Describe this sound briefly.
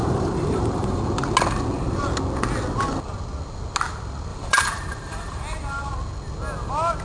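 A baseball bat striking pitched balls in a batting cage.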